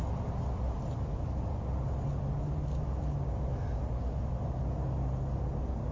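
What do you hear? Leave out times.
A motor vehicle's engine running steadily.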